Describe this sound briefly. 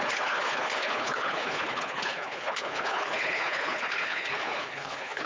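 Rally car driving fast on a gravel stage, heard from inside the cabin: a steady rush of tyre and gravel noise, with loose stones clicking and pinging against the underbody and the engine low beneath it.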